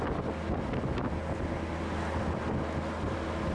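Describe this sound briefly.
Honda GL1500 Gold Wing's flat-six engine running steadily while the motorcycle is ridden, with wind noise on the microphone.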